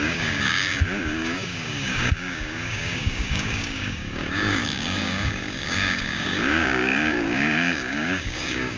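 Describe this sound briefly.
Onboard sound of a Honda CRF250R motocross bike's 250 cc four-stroke single-cylinder engine, revving up and down over and over as the rider accelerates, shifts and backs off through the corners. Wind rushes past the microphone, and sharp knocks come from the bike hitting the rutted track.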